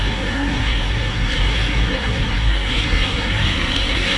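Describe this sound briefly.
Yamaha SX Viper snowmobile's 700 cc three-cylinder two-stroke engine running at a steady cruise, its pitch wavering slightly.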